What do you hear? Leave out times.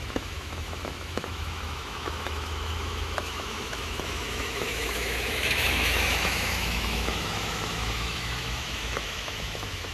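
Steady summer rain falling on trees, grass and pavement.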